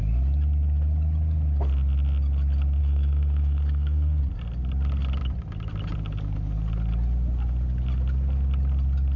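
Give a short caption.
An off-road SUV's engine runs at low revs as it crawls along a gravel trail. The note drops.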